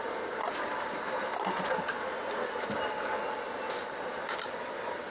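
Metal kitchen tongs clicking and clinking against a metal serving platter as fried spring rolls are picked up and set down: several separate sharp clicks, with a short cluster about one and a half seconds in.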